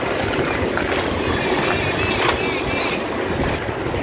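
Wind rumbling on the microphone over a steady outdoor background noise, with a few faint high chirps in the second half.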